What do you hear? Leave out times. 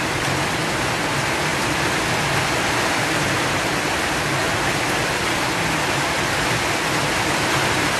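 Steady, even rushing noise.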